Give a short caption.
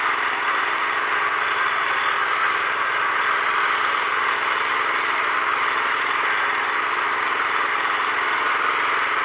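Agros heavy walk-behind tractor's small carburetted petrol engine running steadily under load as it pulls a plough through hard soil.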